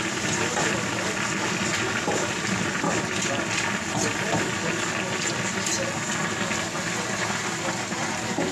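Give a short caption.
Minced meat frying in a pan with a steady, quiet sizzle, broken by scattered light clicks and taps as the meat is worked and seasoned in the pan.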